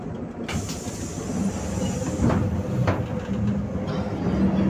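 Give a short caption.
Heard from inside a PAZ 32054 minibus, its gas-fuelled ZMZ V8 engine running at a stop.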